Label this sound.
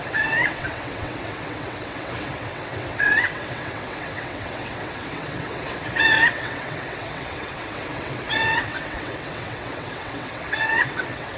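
bird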